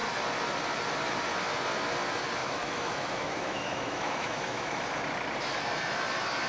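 Steady running noise of a board sanding line: a powered roller conveyor and sanding machine with its dust extraction, an even mechanical rush with no breaks.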